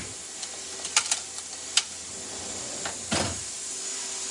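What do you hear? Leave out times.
Steady factory machine hum with a few clunks and sharp clicks.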